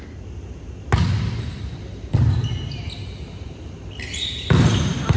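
A volleyball being hit during play in an indoor hall: four sharp slaps that echo, the loudest about a second in and near the end, with short high shoe squeaks on the court in between.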